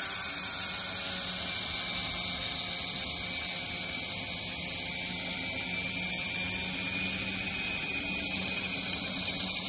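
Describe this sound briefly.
Motor-driven tube screed running steadily as it is drawn across wet concrete: a continuous power-tool whine with several steady pitches that waver slightly as it works.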